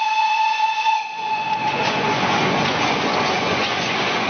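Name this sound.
steam locomotive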